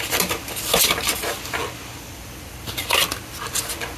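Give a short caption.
Paper ink swatch cards on a binder ring being flipped through one after another: a run of irregular light flicks and taps.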